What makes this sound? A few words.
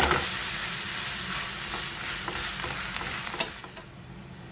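frying pancake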